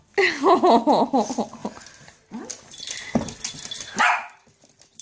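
Small dog whining in a wavering pitch that rises and falls for about a second and a half, then giving a few short barks.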